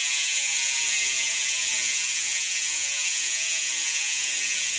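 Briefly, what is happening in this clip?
Carbon-Ti X-Hub SP rear mountain-bike hub freewheeling: its 4 pawls click over the 56-tooth titanium ratchet ring as a loud, fast buzz.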